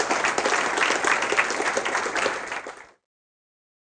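Audience applauding, a dense patter of many hands clapping, which cuts off suddenly about three seconds in.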